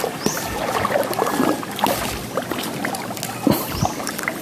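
Handling noise of a fern frond being worked in the hands: soft rustling with a few sharp clicks, the loudest about two seconds in and just before the end, over faint river water.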